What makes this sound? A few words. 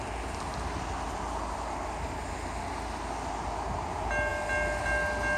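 crossing bell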